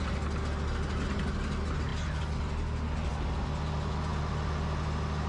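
Farm tractor engine running steadily while pulling a hay rake, a constant low hum.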